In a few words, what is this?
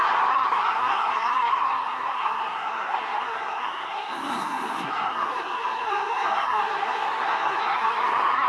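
crowd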